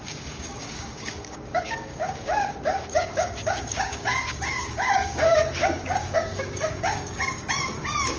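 About four-week-old American bully puppy whining: after a couple of seconds of rustling, a rapid run of short, high, falling cries, about three a second, lasting to the end.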